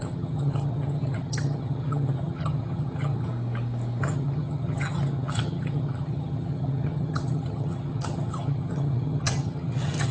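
A person chewing a bite of samosa dipped in butter chicken sauce close to the microphone: faint wet mouth clicks and smacks scattered throughout. A steady low hum runs underneath.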